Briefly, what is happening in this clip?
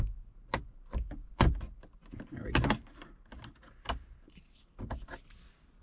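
A thin pry tool clicking, tapping and scraping against the plastic L-shaped trim cover beside the overhead console of a 2020 Chevy Silverado 3500 as the cover is levered up off its clips.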